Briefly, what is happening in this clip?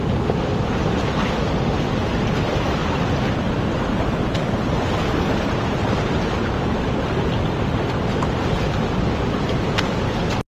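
Fast river rushing steadily over rocks, with occasional splashes as stones are lifted and set down in shallow water.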